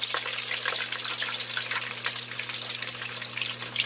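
Whole pork leg deep-frying uncovered in a wok of hot oil: a steady sizzle with dense crackling and spitting as the skin crisps. A steady low hum runs underneath.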